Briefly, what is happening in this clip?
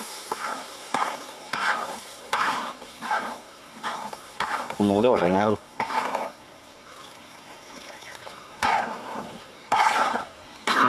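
A metal spoon stirs and scrapes a masala of onions and peas in a large metal pot.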